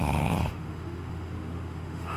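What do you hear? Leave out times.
A young man snoring in deep sleep, lying on his back with his mouth wide open.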